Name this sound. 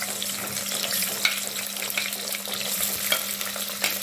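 frying onions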